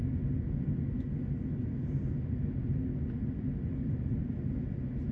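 Steady low rumble inside an airliner cabin on the ground after landing, from the engines at taxi idle and the cabin air, with a faint steady high whine.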